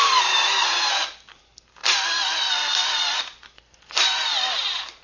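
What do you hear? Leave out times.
Blue Ridge 12V cordless drill driving a six-inch TimberLOK screw into wood.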